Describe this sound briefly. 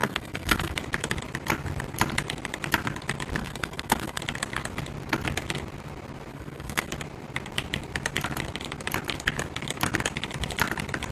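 Fast, continuous typing on a Glorious GMMK Pro mechanical keyboard fitted with Everglide Aqua King linear switches: a dense stream of keystroke clacks.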